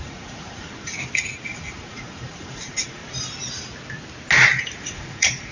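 Small rubber model-car tyre being worked by hand onto its plastic wheel rim: faint rubbing and light ticks, then one sharp click about four seconds in and two smaller clicks just before the end.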